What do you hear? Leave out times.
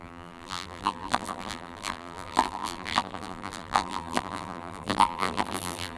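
One-wall handball rally.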